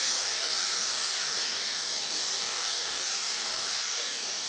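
Steam hissing steadily as a steam-hauled train pulls away, with no separate exhaust beats standing out.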